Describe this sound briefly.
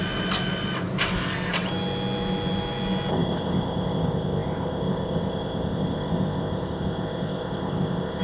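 Canon Selphy compact photo printer printing a photo.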